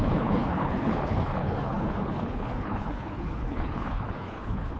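Outdoor street noise: a steady low rumble under a broad hiss, a little louder in the first couple of seconds.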